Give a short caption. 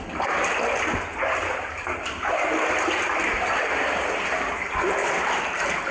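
Wading through water in a flooded rock tunnel.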